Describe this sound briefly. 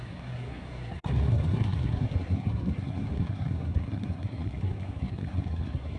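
Mini excavator's small diesel engine idling steadily.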